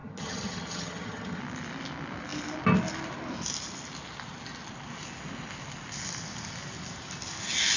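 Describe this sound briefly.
Beaten egg sizzling in a hot rectangular tamagoyaki pan, with two loud spells of sizzling as fresh egg mix goes in, and quieter sizzling between.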